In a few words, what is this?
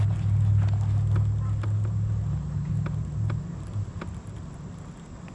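motor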